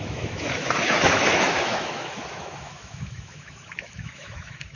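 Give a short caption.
Ambient background soundtrack.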